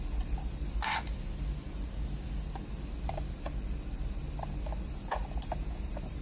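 Rigid 3D-printed plastic box being handled: a brief scrape about a second in, a few light plastic clicks, then two sharp clicks a little past the middle as the lid is shut onto the base. A steady low hum runs underneath.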